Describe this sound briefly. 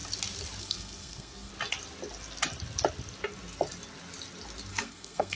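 Curry leaves and chopped garlic frying in hot ghee in a kadhai.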